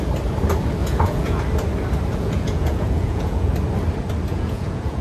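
Singapore MRT train running: a steady low rumble with faint scattered clicks and rattles over it.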